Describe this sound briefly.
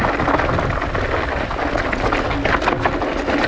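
Mountain bike riding over a rocky dirt trail: tyres crunching over gravel and stones with frequent rattles and knocks, under wind rumble on the microphone.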